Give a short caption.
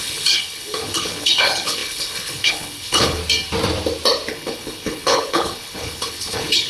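A metal spoon stirring and scraping a tomato-onion masala frying in oil in a metal pot, with irregular clinks and scrapes against the pot over a steady sizzle.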